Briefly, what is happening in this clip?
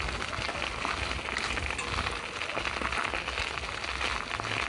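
Footsteps crunching on a gravel dirt lane scattered with fallen leaves: an even crackling hiss full of small irregular clicks.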